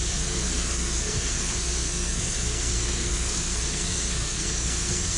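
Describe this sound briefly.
Gravity-feed paint spray gun hissing steadily on compressed air as a wet coat is laid on over a metallic base coat, with a low steady hum underneath.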